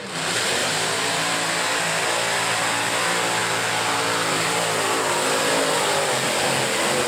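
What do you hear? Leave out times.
Multi-engine modified pulling tractor running hard under load, its engines revving and holding high revs, in several clips joined by cuts.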